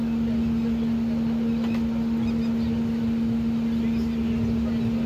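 Passenger train coach running along the track, heard from its open doorway: a low rumble with a steady hum.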